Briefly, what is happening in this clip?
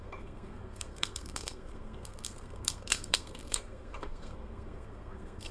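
Crab legs being cracked and snapped apart by hand.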